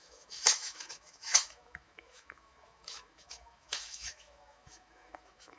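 Paper cards being handled: a few short rustles and soft ticks as a round paper card is taken from a small stack and held up, the loudest rustles about half a second in and again near the middle.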